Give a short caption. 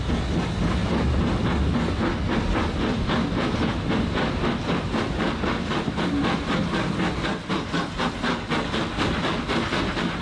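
Steam locomotive at work, plausibly the 1874 Haydock Foundry engine Bellerophon. A train runs with a fading rhythmic beat.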